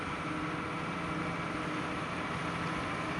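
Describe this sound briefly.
New Holland T7.245 tractor's six-cylinder diesel engine running steadily under load as it pulls a reversible plough through the ground. It grows gradually louder as the tractor comes close and passes.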